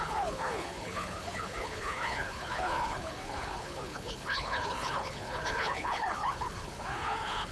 Londres, Royaume-Uni - Fontaine
Near the fountain, Zoom H6